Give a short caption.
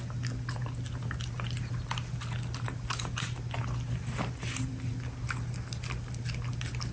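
Small dog eating soft shredded food from a hand-held stainless steel bowl: faint chewing and smacking with many scattered small clicks, over a steady low hum.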